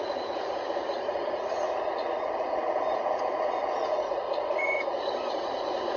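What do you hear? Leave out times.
Radio-controlled Cat 980L wheel loader's sound module playing a diesel engine running, its note rising and falling as the machine works.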